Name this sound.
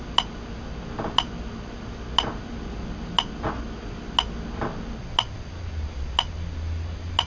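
wall clock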